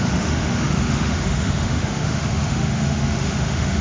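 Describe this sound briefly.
Wind buffeting the microphone outdoors: a steady rushing noise with an unsteady low rumble, and no distinct animal calls or knocks standing out.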